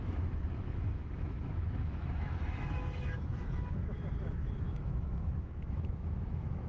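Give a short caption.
Steady low rumble of a car, engine and road noise heard from inside the cabin.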